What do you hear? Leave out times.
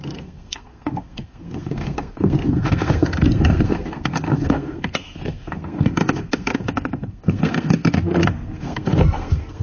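Hard plastic dashboard trim of a Renault Twingo being handled and worked loose by hand.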